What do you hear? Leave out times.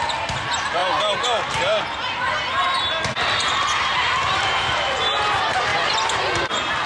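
Busy indoor volleyball hall: many overlapping voices of players and spectators calling and chattering, with sharp slaps of a volleyball being hit and bouncing off the court several times.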